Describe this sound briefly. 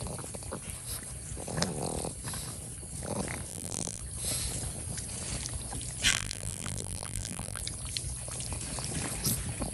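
A Boston Terrier chewing and licking a slice of watermelon with the rind on.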